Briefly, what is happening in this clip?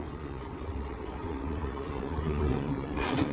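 Tractor engine running steadily with a low hum.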